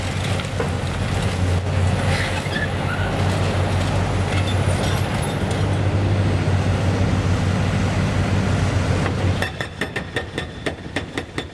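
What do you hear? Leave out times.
Caterpillar 336E excavator's engine running hard as its hydraulic breaker grinds into a reinforced-concrete bridge deck.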